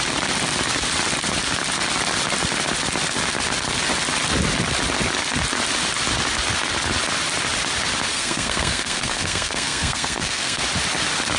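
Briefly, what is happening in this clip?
Heavy typhoon rain pouring down: a dense, steady hiss full of separate drop hits.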